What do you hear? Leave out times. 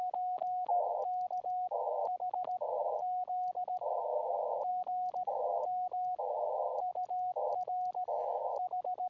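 Elecraft KX2 transceiver audio in CW mode.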